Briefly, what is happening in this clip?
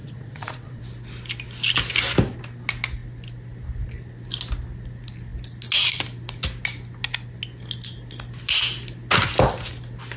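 Irregular clicks and clinks of cut glass pieces being handled and set down on a work table, over a faint steady hum.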